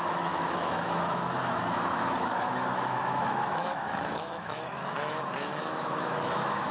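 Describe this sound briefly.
Several stock race cars' engines running together as a pack laps the track, loud and continuous, their pitch rising and falling as they rev.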